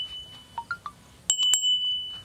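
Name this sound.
bell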